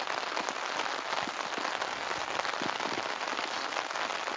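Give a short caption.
Steady rain falling on a tarp shelter and tent, with scattered single drops ticking close by.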